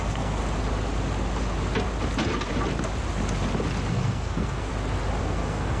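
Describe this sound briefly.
Stream water rushing steadily over a concrete weir.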